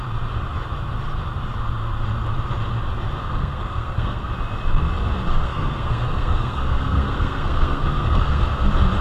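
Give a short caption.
Wind buffeting the microphone over the low running of a Honda Navi's small air-cooled single-cylinder engine while riding.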